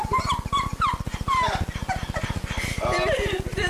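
A small dog whimpering in several short, high whines during the first two seconds, over a steady low buzz.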